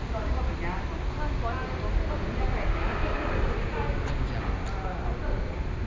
Tianxiang Rd., Zhongshan Dist. - Walking at night in a small way
Walking at night in a small way, Traffic Sound
Please turn up the volume a little. Binaural recordings, Sony PCM D100+ Soundman OKM II
Zhongshan District, Taipei City, Taiwan, April 2014